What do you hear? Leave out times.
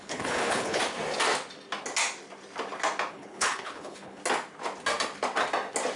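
Hard plastic vacuum cleaner attachments and parts being rummaged through and handled: a quick run of clacks and knocks with rustling in between.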